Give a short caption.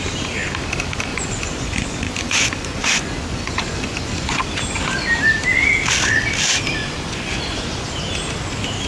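Woodland birdsong.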